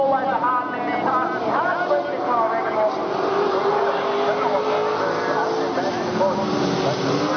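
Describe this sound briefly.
A pack of AMCA speedway cars racing on a dirt oval, several engines running hard at once, their pitches rising and falling as they lap.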